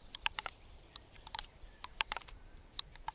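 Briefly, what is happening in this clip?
Fingers flicking and bending the scales of a conifer cone held against a microphone.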